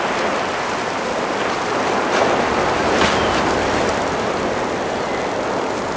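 Steady rushing of wind and surf from an oncoming storm, with a few faint ticks and one sharper click about halfway through.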